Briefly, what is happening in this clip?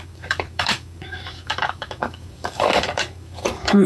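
Ink blending tool dabbed on an ink pad and rubbed along the edges of corrugated cardboard strips: soft scratchy brushing strokes in short bursts.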